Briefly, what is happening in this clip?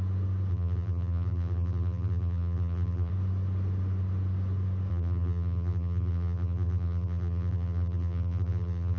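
Interior sound of a 1970 Renault 16 TS cruising at a steady speed: the four-cylinder engine and drivetrain give an unchanging low drone, with tyre noise from the wet road over it.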